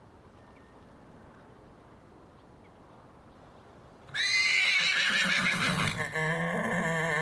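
A horse whinnying once, loudly, about four and a half seconds in: a long neigh that starts high, drops into a lower shaking call and lasts nearly four seconds.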